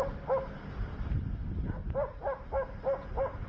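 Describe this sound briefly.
Dogs barking at brown bears, in quick runs of several barks with short pauses between the runs, over a steady low rumble.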